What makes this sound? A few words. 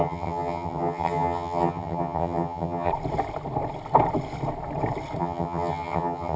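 kayak hull water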